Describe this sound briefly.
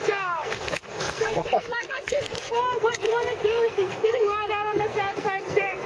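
River water rushing and splashing around an inflatable raft in a rapid, with the rafters shrieking and shouting throughout.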